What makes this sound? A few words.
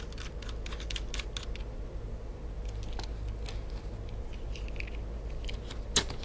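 laptop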